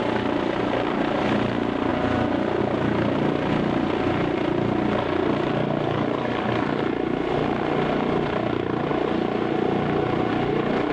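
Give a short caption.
Eurocopter EC155 twin-turbine helicopter running steadily and loud, rotor noise with a thin steady whine above it.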